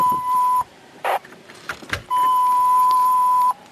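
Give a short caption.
Fire-dispatch alert tones over a radio scanner: two loud, steady, high beeps of the same pitch.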